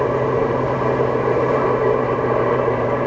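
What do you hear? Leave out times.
Steady static hiss from a Uniden HR2510 radio receiving on 27.085 MHz with no voice on the channel.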